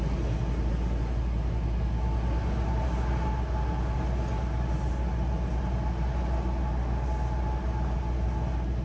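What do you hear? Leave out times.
Peterbilt 579 semi truck running down the highway at a steady speed.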